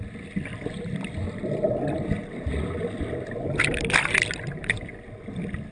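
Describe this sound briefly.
Splashing and bubbling water heard through an underwater camera housing as it moves through the surface and past kicking swim fins.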